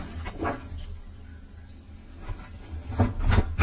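Tarot cards being handled: soft rustling and a few light taps, bunched near the end, over a faint low hum.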